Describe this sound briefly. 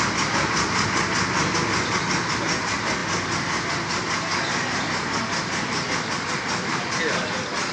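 Backhoe loader's diesel engine running steadily as the machine moves through flood water, with people's voices around it.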